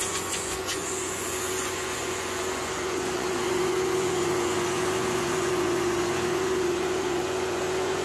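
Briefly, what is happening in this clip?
A 1995 Dirt Devil MVP 12-amp upright vacuum cleaner running with a steady motor hum.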